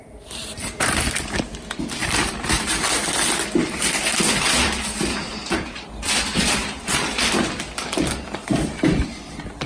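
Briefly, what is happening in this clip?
Irregular clicks, knocks and light clatter of objects being handled and moved about in a small room.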